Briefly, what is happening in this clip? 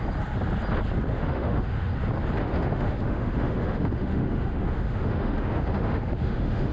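Steady wind rushing over the microphone of a camera on a bicycle ridden at race speed.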